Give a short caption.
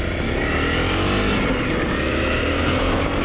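Motorcycle engine running under a steady low rumble.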